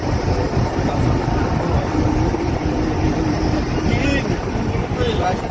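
Wind and road noise from a moving car heard through its open side window: a steady rumble and rush. A faint held tone comes in the middle, and short high chirps come near the end.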